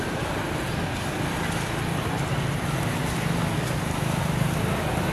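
A low, steady engine hum with outdoor background noise, growing slightly louder about one and a half seconds in.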